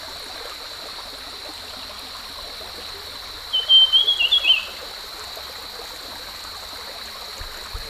Bird calls, The sound of water streams
Puli Township, Nantou County, Taiwan